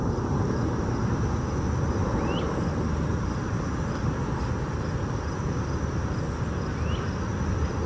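Steady drone of insects, high-pitched, over a steady low background noise, with two short rising bird chirps, one about two seconds in and one about six and a half seconds in.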